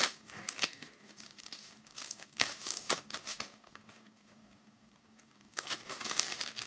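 Plastic shrink-wrap film being torn open and peeled off a CD digipak, crackling and crinkling in sharp snaps, with a lull of a couple of seconds past the middle and a denser run of crinkling near the end.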